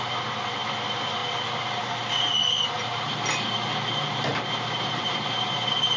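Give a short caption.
Belt-driven metal lathe running with an off-centre hydraulic-jack part spinning in a four-jaw chuck, over a steady low hum.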